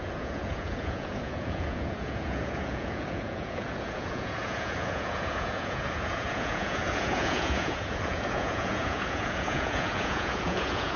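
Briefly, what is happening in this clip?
Ocean surf breaking and washing up the shore: a steady wash with several louder surges as waves break.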